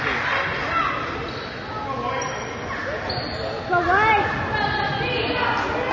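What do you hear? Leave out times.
Basketball gymnasium ambience during a dead ball: crowd chatter and voices echoing in the hall with a ball bouncing on the hardwood.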